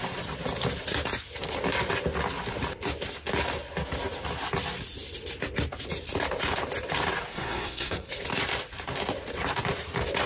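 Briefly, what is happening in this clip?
Dyed gym chalk blocks crushed and crumbled in the hands: dry, irregular crunching and crackling as the chalk breaks into chunks and powder.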